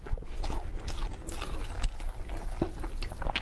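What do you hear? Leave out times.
Close-miked mukbang eating sounds: wet chewing, lip smacking and crunching, in a dense, irregular run of clicks, over a steady low hum.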